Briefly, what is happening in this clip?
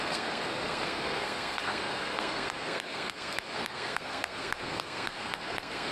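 Steady rushing of flowing stream water.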